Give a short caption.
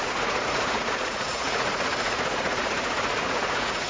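Westland Wessex helicopter running on the ground: a steady, loud rush of turbine and rotor noise that hardly changes.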